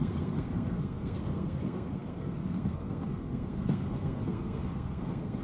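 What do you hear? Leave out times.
Freight cars of a slow-moving train rolling past.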